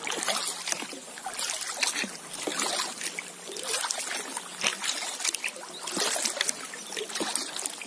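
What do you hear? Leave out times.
Kayak being paddled on calm water: the paddle blades dip, and water trickles and drips off them in a soft, uneven rhythm.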